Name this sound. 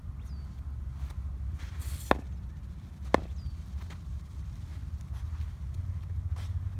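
knock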